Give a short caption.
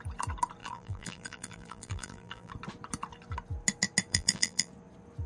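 Acrylic paintbrush being rinsed in a glass jar of water: the brush swishes and clicks irregularly against the glass.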